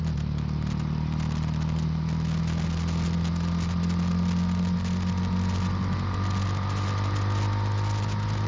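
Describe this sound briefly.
Motorcycle engine running steadily under way, heard from a tank-mounted camera.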